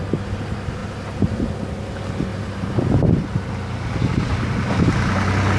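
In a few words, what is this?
vehicle engine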